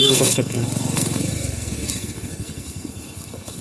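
A voice briefly at the start, then faint handling of a taped cardboard box: quiet rustles and ticks of cardboard and packing tape as the box is pulled open by hand, fading almost to silence.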